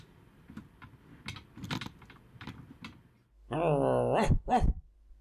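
Light, irregular metallic clicks of an articulated universal wrench's jaws and joints working on a bolt. About three seconds in, a loud dog growl ending in a couple of short barks.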